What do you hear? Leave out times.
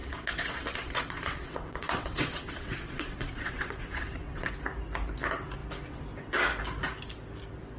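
Hot Wheels blister pack being opened: the stiff plastic bubble crinkling and the card backing tearing in irregular snaps and crackles.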